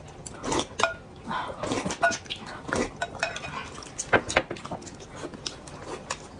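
Chopsticks and a spoon clinking against plates and a glass bowl while eating, in irregular taps, a few ringing briefly.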